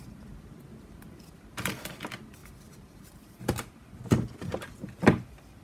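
Thick craft-foam kit pieces being handled and pressed together by hand: a handful of short clicks and rubbing rustles, the sharpest ones in the second half.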